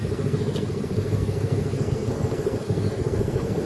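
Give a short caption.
Motorcycle engine running steadily at a low pitch while being ridden.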